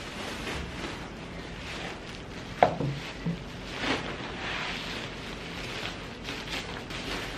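Woven plastic shipping sack rustling and crinkling as it is handled and opened on a table, with a sharp knock about two and a half seconds in and a few softer knocks after.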